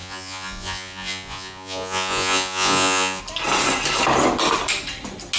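A person sipping and slurping miso soup from a bowl, in soft swells about one and a half and three and a half seconds in, with a few light clicks of chopsticks against the dishes.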